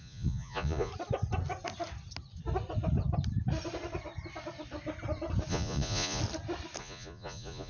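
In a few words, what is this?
chicken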